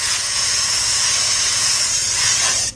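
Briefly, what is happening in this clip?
Dry ice blaster nozzle blasting with a loud hiss, switched on and off.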